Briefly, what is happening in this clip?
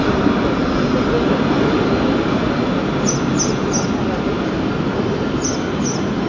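Alstom Citadis electric tram moving off along the platform and passing: steady whine from its electric drive over rolling wheel noise on the rails.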